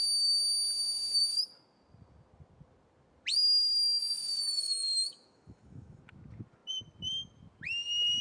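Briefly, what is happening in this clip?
Shepherd's whistle giving commands to a working Border Collie.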